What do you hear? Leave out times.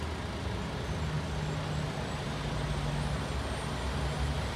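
Cockpit noise of a Dornier 328Jet rolling on the runway after landing: the steady rumble of its twin turbofans and wheels.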